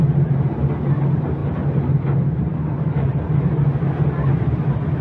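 River cruise boat's engine running with a steady low hum as the boat sits at or pulls away from the pier.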